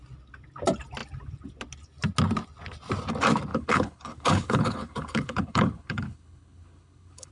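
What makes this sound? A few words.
boat handling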